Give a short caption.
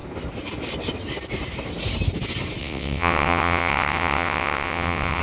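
Shinkansen bullet train running past on the tracks.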